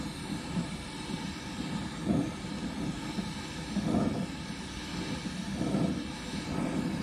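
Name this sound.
gas torch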